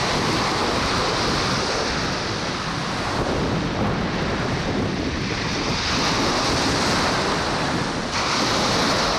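Surf breaking and washing in foam around the wading angler, with loud wind buffeting the microphone, a steady dense rush.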